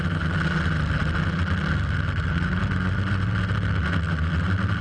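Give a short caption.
Quadcopter's electric motors and propellers running with a steady, loud buzz, picked up by the GoPro mounted on the drone itself; the pitch shifts slightly now and then as it manoeuvres.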